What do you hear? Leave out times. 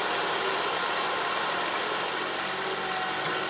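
Tractor engine running steadily while pulling a 3 m puddling harrow through a flooded rice paddy.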